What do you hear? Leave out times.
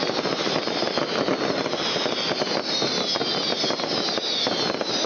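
Daytime fireworks barrage: a dense, continuous rattle of rapid crackles and bangs.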